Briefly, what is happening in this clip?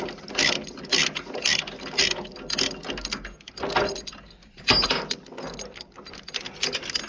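Ratchet chain binder being loosened by hand.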